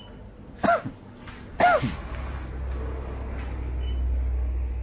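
A person's voice making two short, loud vocal outbursts about a second apart, each dropping sharply in pitch, followed by a low rumble.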